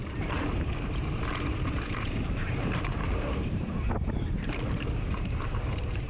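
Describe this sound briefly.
Wind rushing over the microphone of a mountain bike ridden fast down a dirt trail, with tyre noise on the dirt and short rattles and knocks from the bike throughout.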